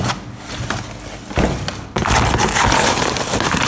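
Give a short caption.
Wrapping paper torn and crumpled and packing tape peeled off a cardboard box, with hands scraping and rubbing over the cardboard.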